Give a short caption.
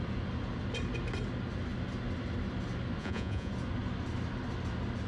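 A steady mechanical drone with a low hum runs throughout, with a few sharp metallic clicks and knocks as a hand-held plastisol injector is pushed into and handled against aluminium bait molds.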